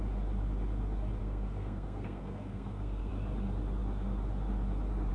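Steady low background hum and rumble with no distinct events.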